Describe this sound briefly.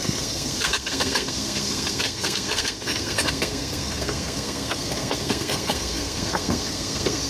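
Hydraulic floor jack and its steel handle being worked.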